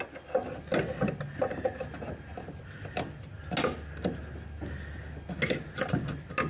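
Irregular clunks, clicks and scraping knocks as the old passenger-side engine mount of a Toyota Matrix is wrestled loose and worked out past the surrounding parts of the engine bay.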